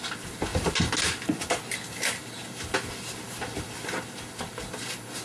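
Scattered knocks, thumps and rustling of someone moving about a room and handling things, at an uneven pace with no steady rhythm.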